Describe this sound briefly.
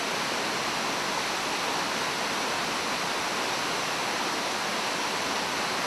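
Waterfall's water pouring down its rock tiers, a steady rushing noise.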